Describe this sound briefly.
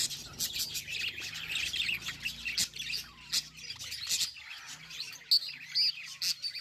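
Budgerigars chattering and warbling: a continuous stream of quick chirps, clicks and short gliding notes.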